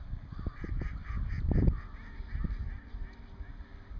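A flock of waterfowl calling, a quick run of short repeated calls in the first half that thins out later. Under them, low rumbling buffets of wind on the microphone, loudest just before two seconds in.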